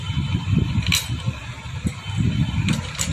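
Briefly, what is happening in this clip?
Irregular sharp metallic clicks and clinks as parts and tools are handled on a motorcycle engine's bare aluminium crankcase.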